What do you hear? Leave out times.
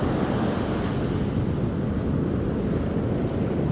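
Ocean surf breaking and washing in a steady rush, with wind buffeting the microphone.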